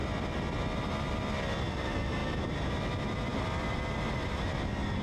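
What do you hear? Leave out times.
2009 Yamaha R1's crossplane inline-four engine running hard at speed.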